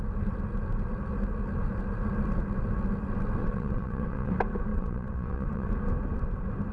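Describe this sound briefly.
Steady road and wind noise picked up by a camera mounted on a road bike while riding on asphalt, with a few light clicks and rattles along the way.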